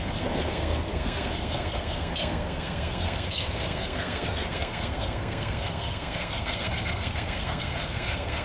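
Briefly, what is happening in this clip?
Dry pastel stick rubbing and scratching across sketchbook paper in short, irregular strokes, with a few faint high bird chirps between them.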